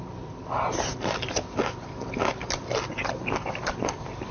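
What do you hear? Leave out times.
A man chewing a mouthful of raw goby with young-radish kimchi, close to a clip-on microphone.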